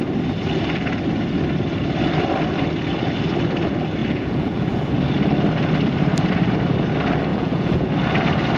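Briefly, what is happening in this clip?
Royal Navy AgustaWestland Merlin HC3 helicopter flying past low, its main rotor and three turboshaft engines making a steady din.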